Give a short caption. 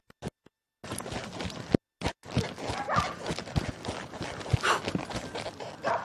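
A horse's hoofbeats on a soft dirt arena as it is ridden at a trot, a string of short dull thuds.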